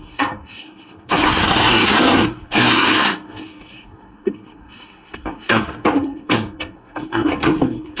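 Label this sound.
impact wrench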